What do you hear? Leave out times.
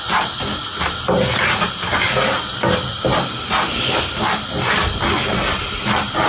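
Wooden spatula scraping and stirring dry semolina in a pan while it dry-roasts.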